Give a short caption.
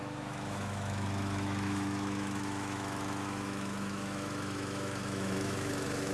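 Craftsman gas push mower's single-cylinder engine running steadily while cutting grass, its low note shifting a little now and then.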